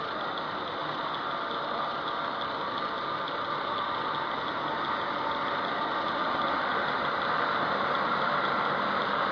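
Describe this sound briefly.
Polyethylene foam sheet extrusion line running: a steady mechanical drone with a faint steady hum.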